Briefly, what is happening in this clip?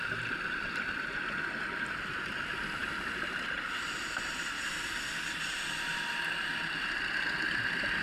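Steady underwater hiss and faint hum picked up through a diving camera's housing.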